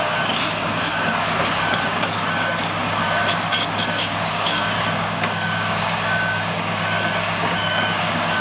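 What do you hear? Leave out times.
Diesel-powered crawler sideboom pipelayers and other heavy pipeline machinery running.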